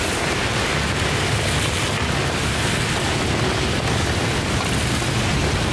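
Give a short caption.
Steady rain falling, a loud, even hiss with a low rumble underneath.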